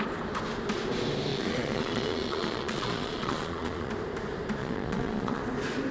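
Chalk writing on a chalkboard: a string of short, irregular taps as the chalk strikes the board, with faint scraping between strokes.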